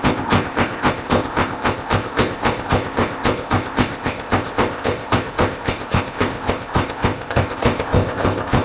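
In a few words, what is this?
power hammer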